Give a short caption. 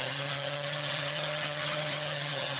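Electric motor running at a steady whine over a loud rushing hiss.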